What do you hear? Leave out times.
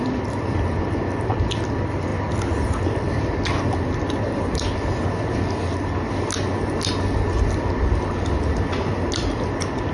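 Close-up chewing of a mouthful of rice and chicken eaten by hand, with many short, sharp wet mouth clicks and smacks scattered irregularly throughout.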